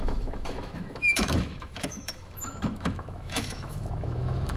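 Rear ramp door of an enclosed cargo trailer being swung up and shut, with one loud thunk about one and a half seconds in, followed by a few lighter clicks and knocks from the door hardware.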